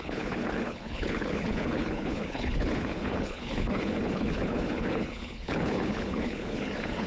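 Mountain bike ridden along a dirt trail: a steady rush of wind and tyre noise, with short rattles from the bike, dipping briefly about five and a half seconds in.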